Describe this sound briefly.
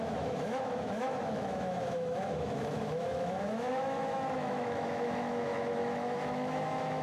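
Williams FW14 Formula 1 car's Renault V10 running on warm-up in the garage.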